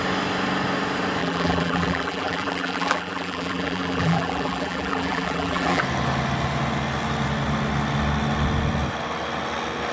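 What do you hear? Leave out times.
Diesel engines of a Kubota DC-70 combine harvester and a farm tractor running together under load as the combine tows the mud-stuck tractor by a chain.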